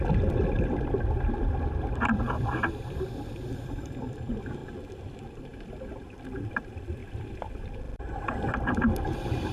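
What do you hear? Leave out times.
Underwater sound heard through a scuba diver's camera housing.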